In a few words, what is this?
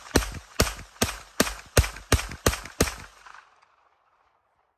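gunfire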